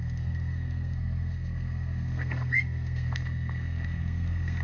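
A steady low engine hum, like a motor idling, runs throughout. A few faint clicks and one short rising chirp, about three seconds in, sit on top of it.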